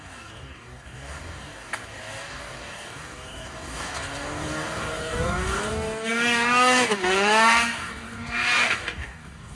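Snowmobile engine held at full throttle, straining to push the sled up out of deep snow. It starts as a low rumble, climbs in pitch from about four seconds in, stays high with a short dip, then drops away near the end.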